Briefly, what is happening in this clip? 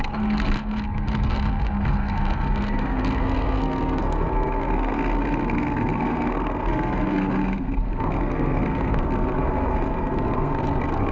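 Hot hatchback's engine heard from inside the cabin under hard driving, the pitch climbing steadily and dropping sharply at each gear change several times, over tyre and wind noise.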